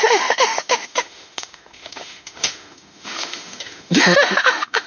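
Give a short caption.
Excited yelling in several short outbursts.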